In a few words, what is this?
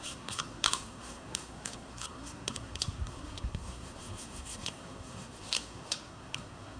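toothbrush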